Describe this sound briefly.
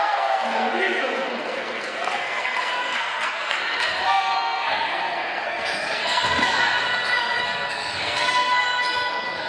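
Live sound of an indoor basketball game: a basketball bouncing on the court amid players and spectators calling out, echoing in a large gym.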